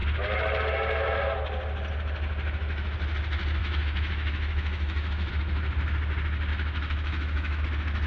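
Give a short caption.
Steam locomotives R707, A66 and N453 working hard, hauling a train uphill toward the listener: a steady, heavy exhaust over a constant deep rumble.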